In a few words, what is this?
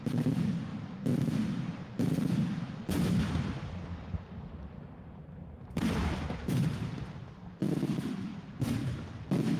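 fireworks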